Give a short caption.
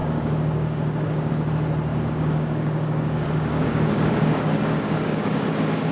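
Boat engine running steadily under way, a constant low hum.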